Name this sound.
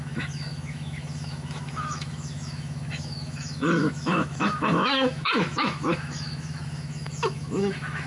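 dog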